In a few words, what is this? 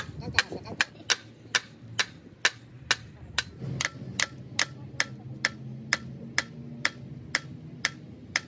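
hammer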